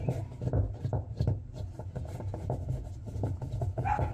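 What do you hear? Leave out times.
Screwdriver turning out the centre screw of a twin-tub washing machine's plastic pulsator.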